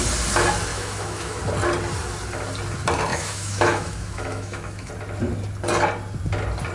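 Steel ladle stirring and scraping through rabodi curry in a black kadhai, over a sizzling hiss from the freshly added water on the hot masala that dies down over several seconds. Scrapes come about once a second, the loudest about five and a half seconds in.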